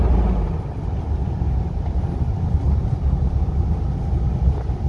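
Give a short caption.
Engine and road rumble of an RV driving slowly, heard from inside the cab.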